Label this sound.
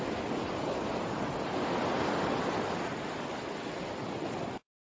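water ambience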